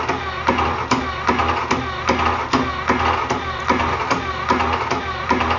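Hand well pump test rig running as it pumps water into a pressurized line near 60 PSI: regular clicking about twice a second, with lighter clicks between, over a low steady hum.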